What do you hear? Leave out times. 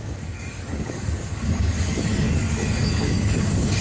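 Union Pacific diesel locomotives passing close with a deep engine rumble.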